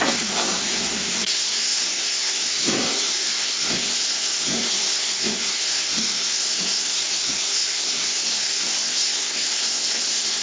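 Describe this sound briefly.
BR Standard Class 9F 2-10-0 steam locomotive hissing steam, with faint ticks as it comes along the line.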